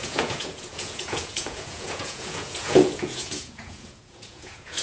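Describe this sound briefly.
Kitten and schnauzer puppy scuffling in play on a wooden floor: irregular scrabbling and pattering of paws and bodies.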